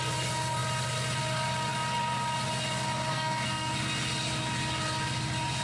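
EMD SD70ACe diesel-electric locomotive's two-stroke diesel engine running under power as it passes, a steady low drone with a fast pulse in it.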